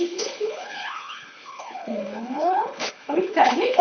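A baby's wordless vocalizing: several drawn-out calls that glide up and down in pitch.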